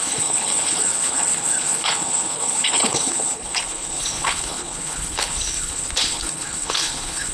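Irregular sharp knocks and scrapes of a long-handled hand tool working the dirt around wooden posts, a few each second, the loudest clustered near the end. Insects drone steadily at a high pitch underneath.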